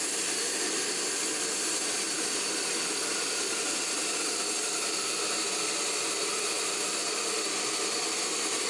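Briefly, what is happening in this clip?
Optimus Crux canister stove burning on an isobutane-propane mix at full flame under a pot of water heating toward a boil: a steady, even rushing hiss of the gas burner that does not change.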